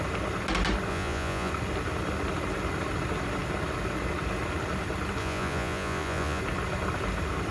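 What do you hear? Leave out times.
Chicken stew boiling steadily in a covered pot on a gas burner, with its aluminium lid clinking sharply.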